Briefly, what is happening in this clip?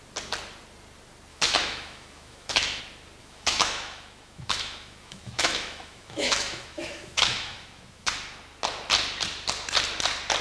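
Body percussion by several performers.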